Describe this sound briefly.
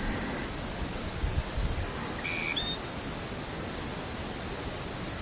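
Crickets trilling in a steady, high-pitched, unbroken chorus.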